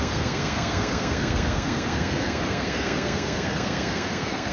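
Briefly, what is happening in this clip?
Baltic Sea surf.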